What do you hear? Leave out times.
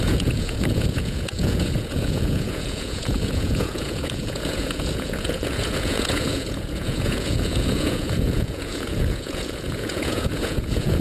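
Mountain bike descending a dirt trail at speed: a steady rumble of wind on the microphone and tyres on dirt, with frequent rattles and knocks from the bike over the rough ground.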